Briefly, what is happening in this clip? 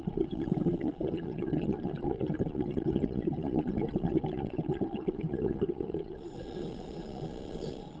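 Scuba breathing heard underwater through a demand regulator.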